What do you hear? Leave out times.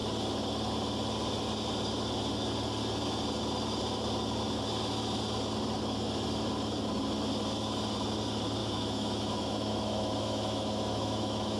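Cabin noise of a Velocity S-FG in cruise flight: its 180 hp engine and propeller droning steadily at constant power, over the even hiss of air rushing past the airframe.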